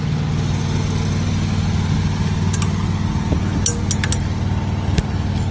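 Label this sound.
ladder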